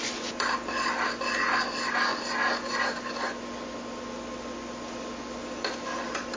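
Spoon stirring tea in a ceramic mug, scraping and rubbing round the inside in a quick rhythm, with a sharp clink about half a second in and another near the end.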